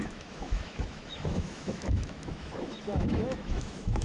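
Small waves slapping against a boat hull in irregular low thumps, with wind noise on the microphone. A faint voice is heard briefly about three seconds in.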